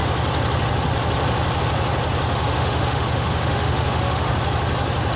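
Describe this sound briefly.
A heavy diesel truck engine running steadily with a low hum.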